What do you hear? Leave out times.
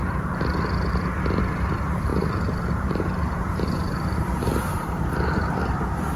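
A domestic cat purring steadily and low.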